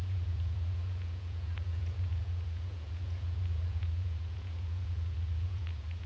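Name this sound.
hum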